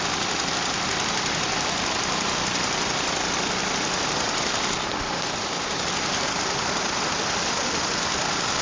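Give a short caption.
Many VéloSoleX mopeds' small two-stroke engines running together in a steady drone as the group rides.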